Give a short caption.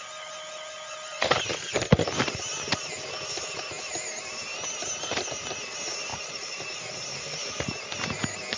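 High-pitched whine of a small RC crawler's electric motor and gears, wavering in pitch as the throttle changes.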